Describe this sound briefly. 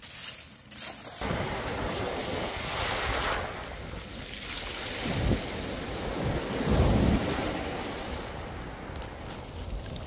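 Wind buffeting the microphone.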